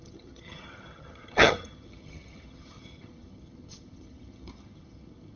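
A person sneezes once, about one and a half seconds in, a short sharp burst after a brief breathy intake.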